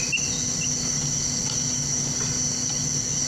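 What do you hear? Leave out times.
Steady high-pitched insect chirring, like crickets, with scattered light taps and short faint chirps.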